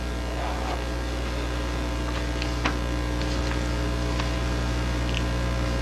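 Steady electrical mains hum from the sound or recording system, with a few faint ticks and rustles of paper being handled at the lectern, one slightly louder about three seconds in.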